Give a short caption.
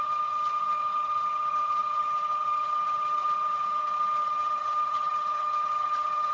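Model ES 64 U2 electric locomotive running past at a steady speed, giving a steady high-pitched whine.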